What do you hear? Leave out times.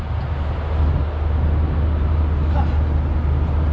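A motor or engine running steadily with a loud low hum.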